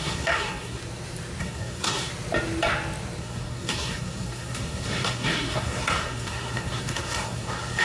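A metal scraper scrapes and taps on a flat-top steel griddle while rolled egg omelettes are folded and pushed along, in a dozen or so short, sharp strokes. A steady low hum runs underneath.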